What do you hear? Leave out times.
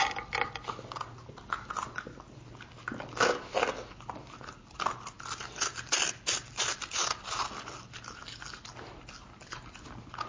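A dog crunching and chewing hard, dry rusk, in runs of crisp crunches with short pauses between.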